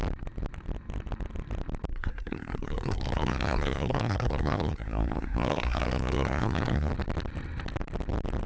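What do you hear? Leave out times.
Loud, steady riding noise from a moving vehicle, picked up by a camera mounted on it: a rumble of wind and road noise with the vehicle running underneath.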